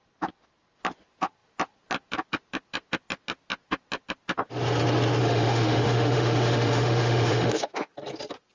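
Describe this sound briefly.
A wooden mallet striking a chisel that is chopping into plywood: several dozen sharp taps that come faster and faster.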